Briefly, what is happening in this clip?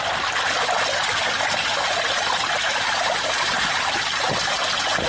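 Running water trickling and splashing steadily.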